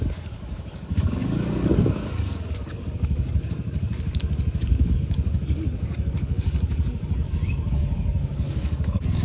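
Small engine running steadily, growing louder near the end, with a brief faint voice about two seconds in.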